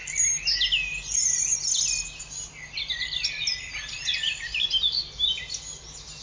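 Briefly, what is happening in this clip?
A chorus of small birds chirping and singing, dense and overlapping.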